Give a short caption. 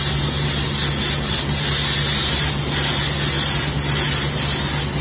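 Small compressed-air spray gun hissing steadily as it sprays gold mica-powder paint.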